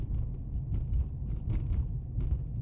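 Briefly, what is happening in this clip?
Steady low road and engine rumble inside a moving car's cabin.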